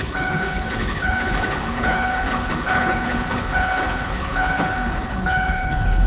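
A Ford F-150 pickup's dashboard warning chime sounding a steady beep about eight times, evenly spaced a little under a second apart, over the truck's engine running; a short click comes right at the start.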